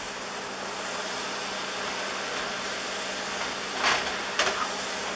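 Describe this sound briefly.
Sliced mushrooms sizzling in melted butter in a frying pan, a steady hiss, as they are stirred with a spatula.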